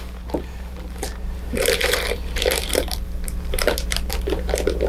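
Clear plastic bag crinkling and rustling in irregular bursts as hands work it open.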